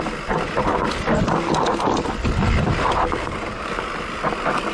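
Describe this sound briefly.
An enduro bike ridden over a rough trail.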